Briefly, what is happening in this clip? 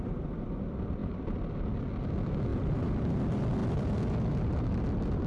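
Long March 2C rocket's first-stage engines at liftoff.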